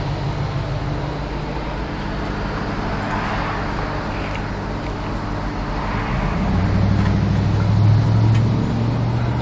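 A low engine rumble, steady at first, then louder for a few seconds near the end.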